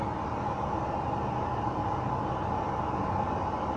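Steady hum and hiss inside a car's cabin, with a faint steady whine over it.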